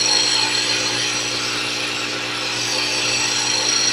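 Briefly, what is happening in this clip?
Wood lathe running with a steady hum while a hand-held cutting tool shaves a spinning wooden pool cue shaft: a continuous scraping of wood being turned down.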